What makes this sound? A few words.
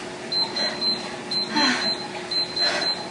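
interval timer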